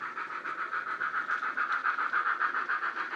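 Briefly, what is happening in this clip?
Steam-locomotive sound from a LokSound 5 micro DCC decoder in a Bachmann OO-gauge Thomas the Tank Engine model, played through its small speaker.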